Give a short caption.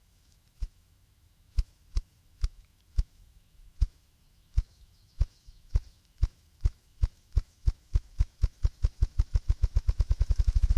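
Male ruffed grouse drumming on a log.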